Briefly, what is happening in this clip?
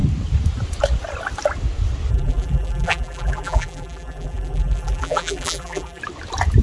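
Water sloshing, splashing and dripping in a plastic washtub as a small puppy is bathed and lifted out streaming water, over a low rumble of wind on the microphone.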